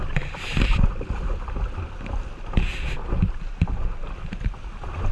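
Choppy river water rushing and slapping against a kayak hull, with wind buffeting the microphone. Two short splashy hisses about one second and two and a half seconds in.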